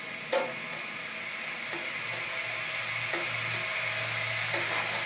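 Monoprice Maker Select Mini 3D printer's Z-axis stepper motor raising the print head: a steady low motor hum that slowly grows louder. A single click about half a second in, from the control knob being pressed.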